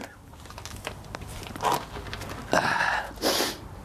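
Close body-mic noise as a man kneels down to reach under a trailer: rustling and a short breathy puff about two seconds in, then a longer, louder huff of breath near three seconds, over a steady low rumble.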